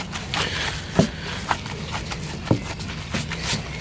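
Gloved hands kneading raw ground beef and diced onion in a wooden bowl: soft squelches of the meat being pressed, with the rustle of disposable gloves. The sounds come as about five short, separate squishes spread over a few seconds.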